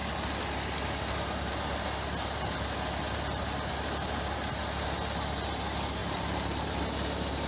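Tractor-driven wheat thresher running steadily: a constant low engine hum with an even rushing noise from the spinning threshing drum and belt drive over it.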